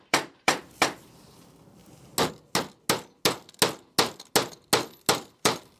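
Hammer striking the metal setting tool of a Draper brass grommet set, about three sharp metallic clangs a second, setting a brass grommet through fabric onto a wooden block. A run of five blows is followed by a pause of about a second and a half, then a longer run of about a dozen.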